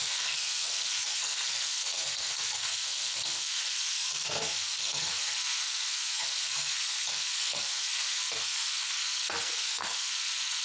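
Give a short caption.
Metal spatula stirring and scraping fried taro cubes through chilli sauce in a wok, with irregular scrapes and knocks against the pan over a steady sizzle.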